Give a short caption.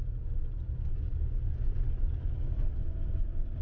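Motorhome driving slowly, a steady low engine and road rumble heard from inside the cab.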